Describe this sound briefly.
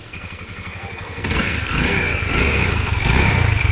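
Honda CBR250R's single-cylinder engine idling through its exhaust.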